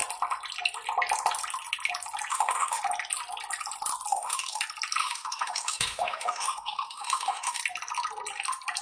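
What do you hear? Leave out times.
Steady trickling, splashing water.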